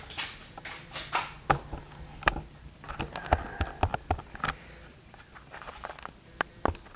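Footsteps and handling noise in a small room: irregular light taps and clicks, busiest in the middle, with a couple of sharper knocks near the end.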